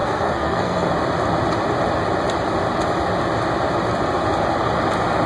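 Steady hum and hiss of a large auditorium after the band has stopped playing, with a few faint clicks.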